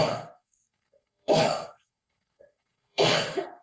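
A person coughing three times, each cough short and sharp, about a second and a half apart.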